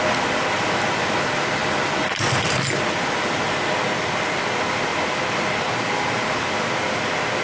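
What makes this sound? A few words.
mosaic tiles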